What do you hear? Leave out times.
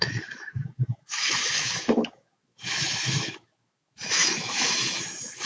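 A person blowing hard through a drinking straw to push wet acrylic paint across a canvas.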